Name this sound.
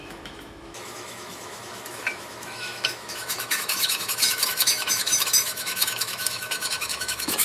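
metal abrasion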